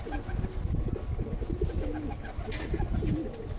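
Domestic pigeons cooing in a wire-mesh loft, low wavering coos from several birds overlapping, with a brief rustle about two and a half seconds in.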